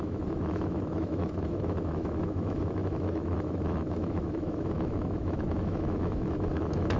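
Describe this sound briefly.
Steady wind rushing over the microphone of a camera riding on a road bicycle, over the rumble of the bike rolling on the road. Three faint clicks are spread through.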